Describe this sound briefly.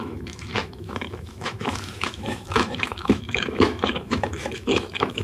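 A person chewing crunchy fried food close to the microphone: a steady run of crisp, irregular crunches.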